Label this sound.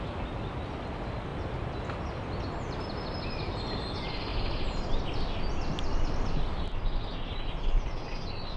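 wind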